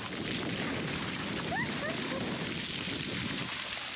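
Water gushing from a large irrigation pipe and splashing down over a person and onto the wet ground: a loud, steady rushing splash.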